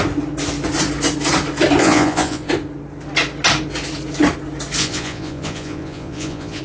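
A kitchen utensil clicking, tapping and scraping against dishware and a pot as butter is portioned and added to the vegetables. A quick flurry of knocks at first, thinning to a few taps about four and a half seconds in.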